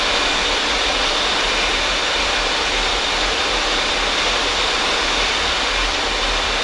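Steady rushing noise of air and engines on a Boeing 737-800 flight deck in flight, with a faint steady high tone over it.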